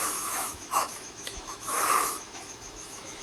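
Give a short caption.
Pen on notebook paper, faint.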